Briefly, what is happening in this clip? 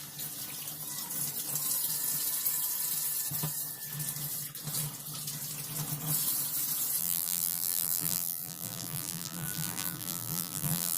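Kitchen tap running into a stainless-steel sink as food is rinsed under the stream.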